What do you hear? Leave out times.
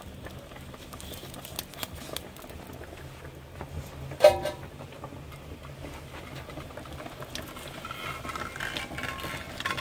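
Water poured from a stainless-steel kettle into a steaming cast-iron pot of braising stuffed ribs, topping up the cooking liquid.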